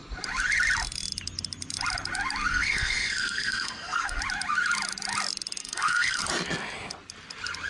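Spinning reel being cranked in while a hooked bass is fought: a whirring whine that rises and falls in pitch again and again, with light clicks over it.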